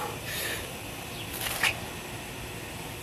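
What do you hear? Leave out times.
Atlas stone landing on a steel crossbar.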